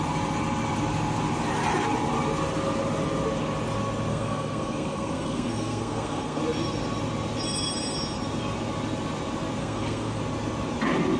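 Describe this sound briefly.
Toilet paper roll making machinery running with a steady hum that holds several steady tones. A few short knocks stand out.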